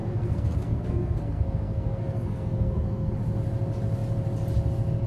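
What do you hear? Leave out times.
Cabin noise inside a New Flyer DE60LFR diesel-electric hybrid articulated bus under way.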